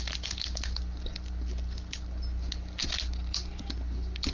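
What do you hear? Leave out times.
Foil trading-card pack wrapper being peeled and torn open by hand: a run of small crinkles and ticks, over a steady low hum.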